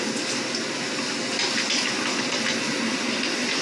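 Steady hiss of a television sound track recorded off the set, with a run of light clicks from about one and a half seconds in, fitting a telephone being handled and dialed.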